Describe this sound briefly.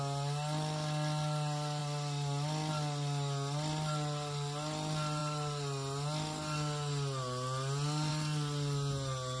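Gas-powered two-stroke post hole auger drilling a post hole in soil.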